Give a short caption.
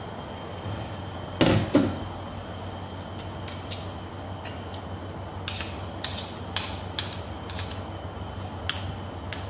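Spoon clinking and scraping against a ceramic bowl while scooping out thick melted chocolate.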